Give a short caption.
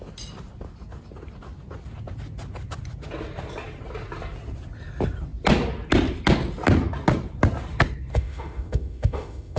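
Moulding sand being rammed into a steel casting flask for a sand-cast frying pan.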